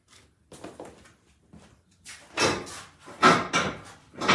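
Workshop handling noises: several short scraping, rattling bursts, the loudest three in the second half, as metal parts and tools are moved around.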